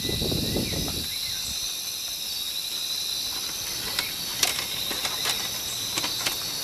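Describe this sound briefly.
A steady high-pitched chorus of insects.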